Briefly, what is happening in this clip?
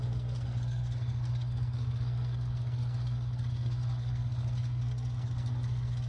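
Four-cylinder, naturally aspirated diesel engine of a 30 kW generator running steadily, heard close to its exhaust stack.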